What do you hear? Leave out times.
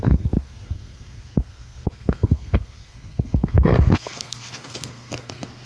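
Camera handling noise: fingers rubbing and bumping against the microphone in irregular knocks as cobwebs are cleared from the lens.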